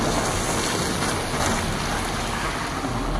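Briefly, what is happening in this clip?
Car engine running as the car pulls a person on a rubber ring across snow, with wind blowing on the microphone.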